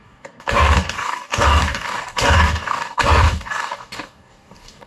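Evinrude 6 hp two-stroke outboard cranked over four times in quick succession by its pull-start rope, each pull a short rush with a low thud. The spark plug is out and a compression gauge is fitted to the bottom cylinder for a compression test.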